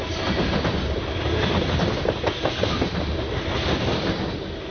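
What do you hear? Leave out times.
Freight train of covered hopper cars rolling past close by, its wheels clacking in a steady rhythm over a continuous rumble.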